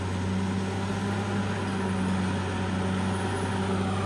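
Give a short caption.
Caterpillar D6R XL bulldozer's diesel engine working as the blade pushes soil.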